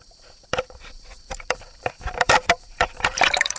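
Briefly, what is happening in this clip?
Underwater recording: a steady high hiss with bouts of rapid sharp clicks and knocks.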